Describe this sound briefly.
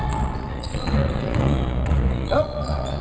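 Basketball being dribbled and bounced on a hardwood gym floor during a game, mixed with players' and spectators' shouting, echoing in a large gymnasium.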